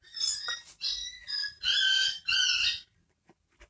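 Pen writing on notebook paper: a run of short scratchy strokes, some with a thin squeak, stopping about three seconds in.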